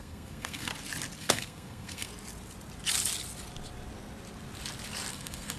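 Small fire catching in dry grass and twigs, with scattered crackles and snaps and a louder rustle of dry tinder about two and a half seconds in.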